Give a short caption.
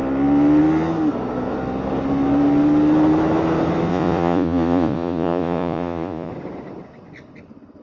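Bajaj Pulsar NS200 single-cylinder engine accelerating hard with wind rush growing.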